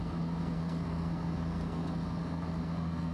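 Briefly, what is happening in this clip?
Boat engine running with a steady drone.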